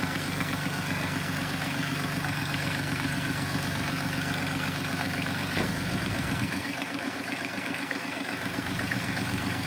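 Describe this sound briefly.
Kioti CK4010 HST compact tractor's diesel engine running steadily at idle.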